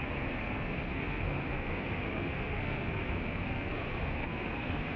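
Whitewater rapids and falls rushing in a steady, unbroken noise.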